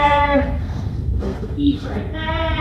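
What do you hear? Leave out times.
A woman's voice calling two long drawn-out cues to a dog, each held at a steady pitch.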